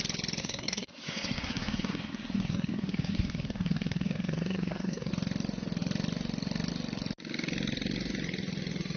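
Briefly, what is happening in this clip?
A small engine running steadily with a low, even hum.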